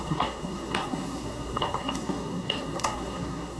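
Light clicks and ticks of a small flat screwdriver working at the metal terminal of a bulb socket while stranded copper wire is redone around it, about five clicks spread over four seconds.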